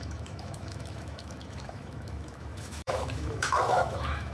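Curry cooking gently in a karahi, a faint steady bubbling as yogurt is poured in from a plastic bag. About three seconds in a steel ladle starts stirring, scraping against the pan, with the loudest scrapes just over three and a half seconds in and at the end.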